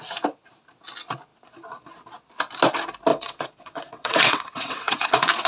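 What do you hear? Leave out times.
Cardboard box of a 1:87 scale model bus being opened and its plastic insert slid out: scraping, rubbing and rustling of cardboard and plastic with scattered clicks.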